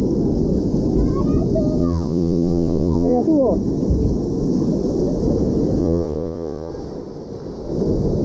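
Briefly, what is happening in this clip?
Muffled, steady rush of splashing and spraying water at a water park, with faint distant voices calling out now and then.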